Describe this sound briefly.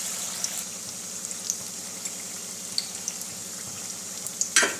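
Gulgule (balls of wheat-flour and jaggery batter) deep-frying in hot oil in a kadhai: a steady sizzle.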